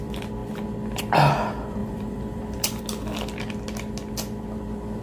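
Scattered small clicks and crinkles of a plastic Fla-Vor-Ice freezer-pop sleeve being handled and squeezed, with one short, louder noisy rush about one and a half seconds in.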